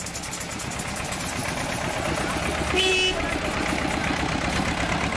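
Tractor engine running as a tractor pulling a trailer passes close by, with a short horn toot about two and a half seconds in.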